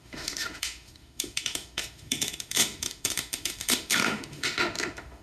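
Velcro on a toy cutting-play pear ripping apart as a plastic toy knife slices it in two: crackly tearing in a series of short spurts with sharp clicks, starting about half a second in.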